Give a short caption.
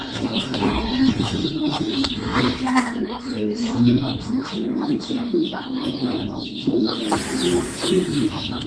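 Many birds chirping without pause, a dense run of short quick calls, over a steady low hum.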